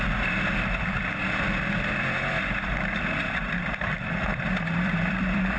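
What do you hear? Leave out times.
AMCA national dirt-track race car's engine heard from inside the cockpit under racing load, its note rising and falling with the throttle through the corners.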